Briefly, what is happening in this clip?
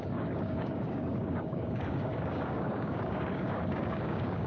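Heavy wind rushing over an action camera's microphone during a fast mountain-bike descent, with short knocks and rattles from the bike over rough trail.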